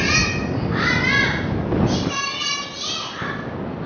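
Children's voices speaking, high-pitched, over background noise that falls away a little past halfway.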